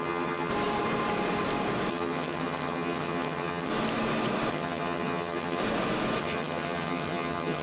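Udon noodles sizzling in a hot wok as they are stir-fried: a steady hiss with faint scattered ticks.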